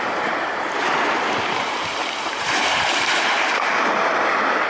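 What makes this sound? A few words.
sea waves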